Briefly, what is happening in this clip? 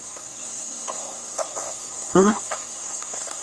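Steady, high-pitched chirring of insects.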